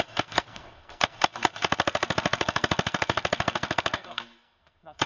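Paintball gun firing: a few single shots, then a rapid fully automatic burst lasting about two and a half seconds, then two more quick shots near the end.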